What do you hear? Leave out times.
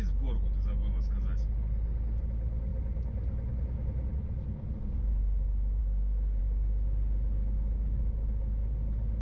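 Scania S500 truck driving.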